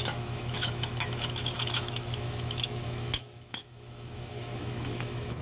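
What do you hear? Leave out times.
Steel lug nuts clicking and clinking as they are spun off a wheel stud by hand and handled, a scatter of light metallic clicks, over a steady low hum.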